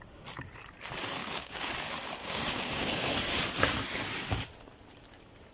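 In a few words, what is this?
plastic bag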